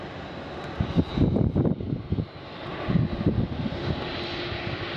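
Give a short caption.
Boeing 787-9's General Electric GEnx turbofans running at taxi power as the airliner rolls past, a steady jet whine with gusts of wind rumbling on the microphone. Later, a business jet's engines climbing out after takeoff, with several high whining tones.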